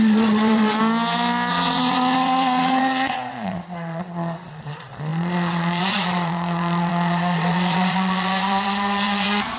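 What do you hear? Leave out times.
Honda Civic rally car's engine revving hard near the limit, its pitch climbing through each gear and dropping at each shift as the car is driven flat out. The sound jumps abruptly several times as one pass gives way to the next.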